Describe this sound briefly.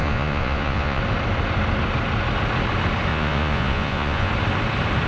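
Diesel engine of a 1987 Peterbilt concrete mixer truck idling steadily.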